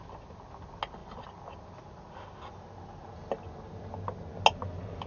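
A knife cutting into a carrot cake, with a few light, separate clicks and taps as the blade works through and touches the plate, the sharpest about three-quarters of the way in. A faint low hum comes up from about three and a half seconds in.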